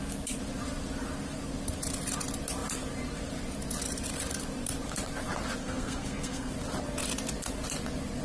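Scissors snipping through the layers of a KN95 mask's non-woven fabric, cutting out a piece: sharp snips in small irregular clusters. Near the end comes a louder bump and rustle as the mask is handled.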